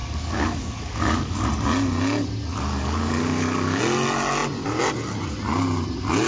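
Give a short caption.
Monster truck engine revving hard again and again as the truck drives and jumps on a dirt arena, its pitch climbing and falling with each burst of throttle.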